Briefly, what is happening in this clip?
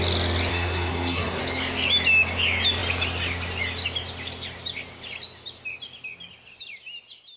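Birds chirping over a low steady hum.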